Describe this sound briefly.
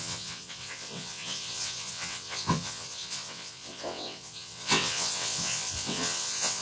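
Minced-meat balls frying in hot oil with a steady sizzle. Short clicks of a metal wire skimmer against the pan come through as the balls are turned and lifted out.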